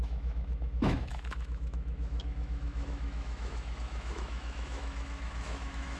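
Chevrolet Silverado pickup's engine idling just after a reluctant cold start in bitter cold: a steady, rapid low pulsing. A sharp knock sounds about a second in, with smaller clicks around it.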